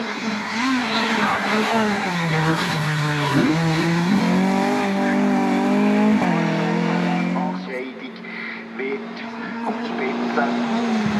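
Race-prepared Renault Clio's four-cylinder engine at full load, its revs dropping as it brakes for a hairpin, then climbing hard with a sharp gear change, before fading as the car pulls away. Near the end a second Clio's engine is heard approaching.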